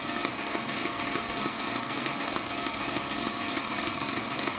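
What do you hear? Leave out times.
The Icom IC-7300's built-in automatic antenna tuner runs a tuning cycle.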